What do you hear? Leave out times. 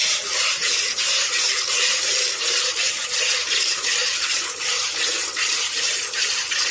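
Milk squirting from a cow's teats into a plastic bucket during hand milking, in quick rhythmic jets that hiss and splash as they hit the milk.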